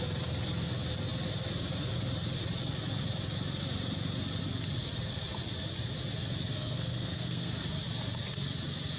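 Steady low background rumble, with a faint steady high tone above it and a few faint ticks.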